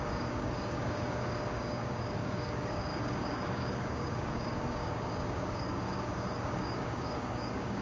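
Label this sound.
insects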